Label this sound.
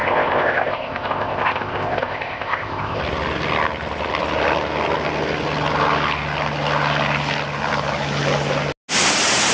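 aircraft engine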